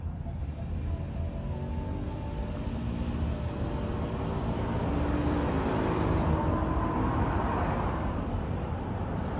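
A road vehicle passing: its noise swells to a peak about seven or seven and a half seconds in and then fades, with a faint hum that falls in pitch as it goes by, over a steady low rumble.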